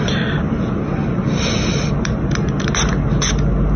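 Brief hiss of CND SolarSpeed quick-dry spray misted onto freshly polished nails about one and a half seconds in, followed by a few sharp clicks, the loudest about three seconds in.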